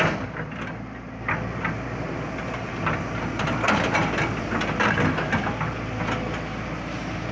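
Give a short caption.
JCB tracked excavator's diesel engine running steadily while it digs. Sharp knocks and clatters of the steel bucket against stones and gravel are scattered throughout.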